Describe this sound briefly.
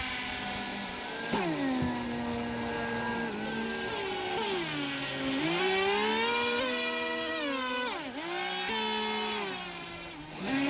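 RC camera boat's electric motor whining under throttle.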